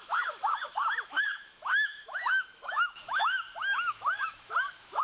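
An animal yelping over and over, about three short rising-and-falling yelps a second without a break.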